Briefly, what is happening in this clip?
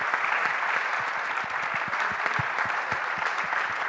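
Audience applauding steadily for the whole stretch.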